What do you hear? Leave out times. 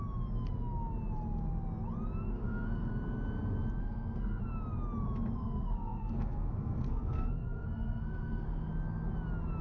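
Emergency response car's siren heard from inside the car over road and engine noise.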